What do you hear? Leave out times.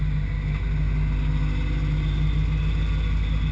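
Mercedes 560SEL's 5.6-litre V8 running steadily at low revs, heard from inside the race car's cabin as an even low drone.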